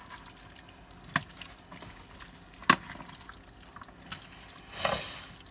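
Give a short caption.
A spoon stirring a thick, wet mixture of ground beef, beans, corn and cheese in a glass mixing bowl.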